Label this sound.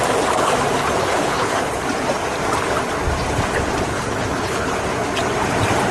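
sea waves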